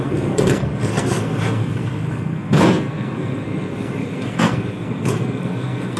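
A wooden door being pushed open: a few knocks and clunks, the loudest a single bang about two and a half seconds in, over a steady low background rumble.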